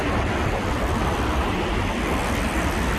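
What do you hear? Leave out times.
City street ambience: a steady rumble of traffic and general outdoor street noise.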